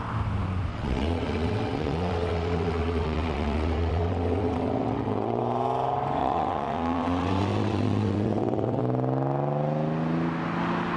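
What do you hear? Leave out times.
Car engines accelerating hard one after another, each revving up with a rising pitch through the gears.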